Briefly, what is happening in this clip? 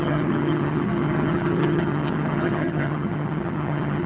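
Outdoor ambience of an amateur soccer match: a steady background roar with scattered distant shouts from players.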